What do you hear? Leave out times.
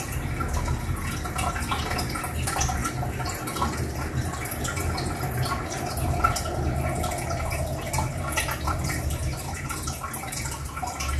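Aquarium sponge filter bubbling, with air bubbles rising through the tank and breaking at the water surface in a steady trickle and patter.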